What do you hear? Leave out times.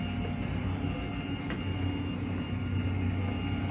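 Steady mechanical hum inside a Choshi Electric Railway 2001-series electric train car: a low drone with a faint high whine over it.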